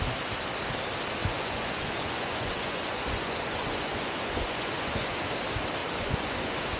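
Steady rushing hiss of a river flowing beside the trail, with irregular low bumps as the camera is carried along on foot.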